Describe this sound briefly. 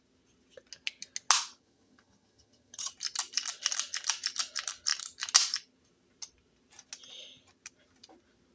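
Hard plastic Burger King Shrek candy caddy toys being handled on a wooden table: scattered clicks, snaps and knocks of plastic parts.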